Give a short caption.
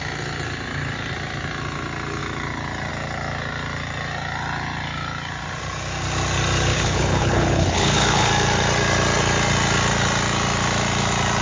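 12 HP Kama single-cylinder diesel engine of a walk-behind power weeder running steadily under load as its rotary tines churn soil.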